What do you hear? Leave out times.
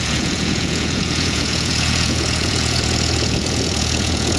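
Cessna 172's piston engine and propeller running at low taxi power close by, a steady low drone.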